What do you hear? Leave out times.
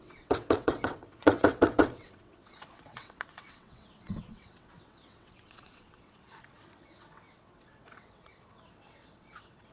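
Small birds chirping over and over in the background.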